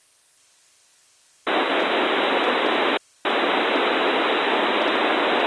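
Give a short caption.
Narrowband FM receiver hiss on the ISS 2-metre downlink, with the squelch open and no signal left because the space station is at or just below the horizon.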